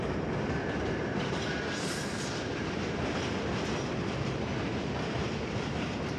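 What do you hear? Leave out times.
R68A subway train cars running past close by as the train pulls into an elevated station, a loud steady rumble with the wheels clattering over the rail joints.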